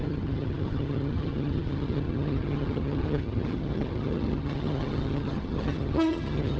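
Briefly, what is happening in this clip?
A CPH 'Tin Hare' railmotor under way, its diesel engine running steadily with wheel and rail noise from the moving car.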